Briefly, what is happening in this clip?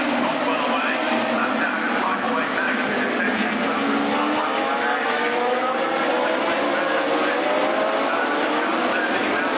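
A pack of 1970s Formula 2 racing cars at full throttle, many engines revving together, their pitches rising and dropping as the cars accelerate and brake.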